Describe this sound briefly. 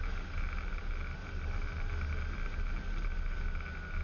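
Arctic Cat snowmobile running slowly, its engine pitch wavering.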